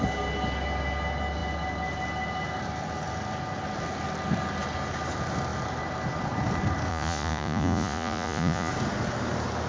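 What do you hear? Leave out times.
Dutch level-crossing warning bells ringing steadily while a regional train passes.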